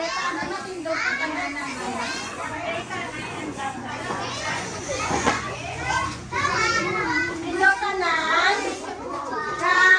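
A crowd of children chattering and calling out all at once, many high voices overlapping.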